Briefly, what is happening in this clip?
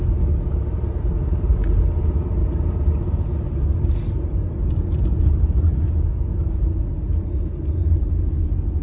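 Steady low rumble of a car driving on the open road, heard from inside the cabin: tyre and engine noise, with a few faint brief ticks.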